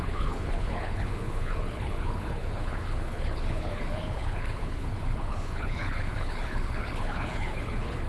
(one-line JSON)
{"title": "湯圍溝溫泉公園, Jiaosi Township - Small Square", "date": "2014-07-21 20:05:00", "description": "Tourist, Traffic Sound, Various shops sound\nSony PCM D50+ Soundman OKM II", "latitude": "24.83", "longitude": "121.77", "altitude": "17", "timezone": "Asia/Taipei"}